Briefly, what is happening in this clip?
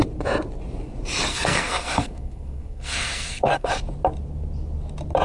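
Hand carving chisel cutting into a wooden panel: a run of short, crisp, irregularly spaced cuts, with a few longer scraping strokes.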